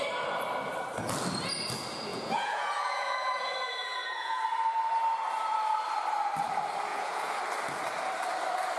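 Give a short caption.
Volleyballs being struck and bouncing on a hardwood gym floor, with players' voices and calls echoing through a large sports hall.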